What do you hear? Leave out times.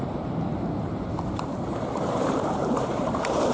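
Sea water washing against a concrete seawall, with wind on the microphone.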